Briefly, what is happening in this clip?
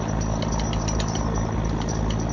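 A motor running steadily, a low even drone with several fixed pitches, with a thin high tone that comes and goes and a few faint ticks over it.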